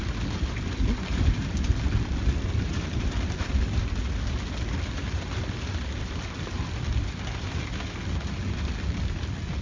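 Rain and gusting wind of a severe thunderstorm, with the wind buffeting the microphone in an uneven low rumble.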